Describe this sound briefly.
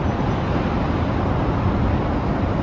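Steady low rumble of distant road traffic, an urban outdoor ambience with no distinct events.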